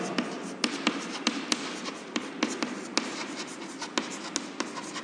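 Chalk writing on a chalkboard: a continuous scratchy rustle broken by frequent, irregular sharp taps as the chalk strikes the board.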